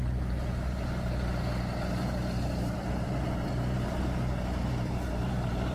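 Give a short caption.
Boat diesel engines running with a steady low drone that shifts in pitch a few times, more than one engine sounding at once.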